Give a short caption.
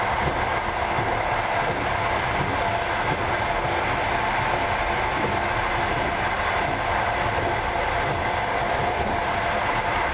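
Passenger train running at speed: steady running noise of wheels on the track.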